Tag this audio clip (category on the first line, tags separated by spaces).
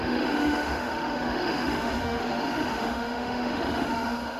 Soundscapes > Urban
tram traffic vehicle